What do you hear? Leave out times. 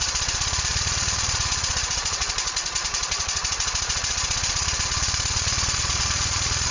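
Homemade steam motorcycle's steam engine running fast, belted to a generator that is lighting a bank of lamps, its exhaust beats coming too quickly to count.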